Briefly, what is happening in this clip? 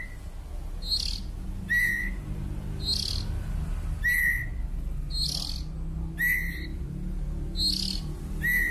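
Young Copsychus robin chicks (shama / magpie-robin fledglings) calling.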